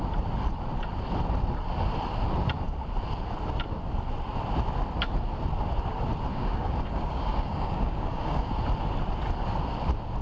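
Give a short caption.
Wind buffeting hard on the microphone over the rush and splash of water along a sailing yacht's hull as it sails heeled through choppy sea. A few faint ticks come through now and then.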